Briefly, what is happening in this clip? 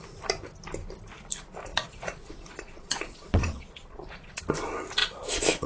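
Close-miked eating sounds.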